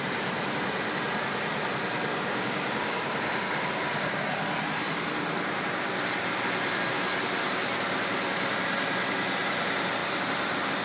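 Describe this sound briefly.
Heavy-haul rig moving slowly with a heavily loaded multi-axle trailer: a steady diesel engine noise that grows gradually louder.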